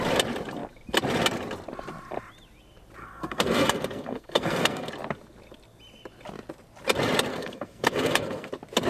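Tohatsu 3.5 hp outboard motor being pull-started again and again: several sharp yanks of the recoil starter cord, each turning the engine over briefly without it catching and running. A hard-starting engine, which the owner puts down to a carburettor that needed a clean.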